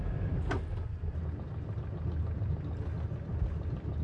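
Sailboat's inboard diesel engine idling with a steady low rumble, with two sharp knocks, one at the start and one about half a second in.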